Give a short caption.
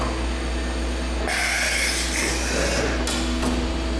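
Okuma MAB-80H five-axis horizontal machining center powered up.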